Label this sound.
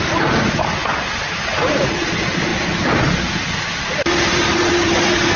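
chainsaw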